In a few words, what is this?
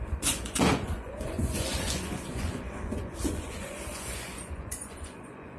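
packing strap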